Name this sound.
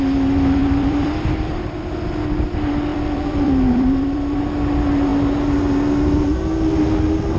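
drone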